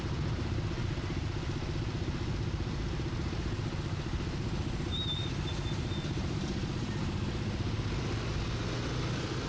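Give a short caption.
Motorbike engine running under a rider through city traffic, with steady road noise.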